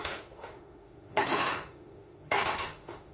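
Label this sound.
glass jar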